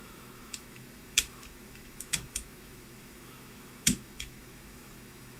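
A handful of faint, irregularly spaced clicks from the number wheels of a Master Lock Excell combination padlock being turned by hand under tension, while the combination is decoded by feel. The loudest click comes a little past three and a half seconds in.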